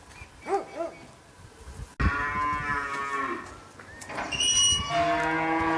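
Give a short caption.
Cattle mooing.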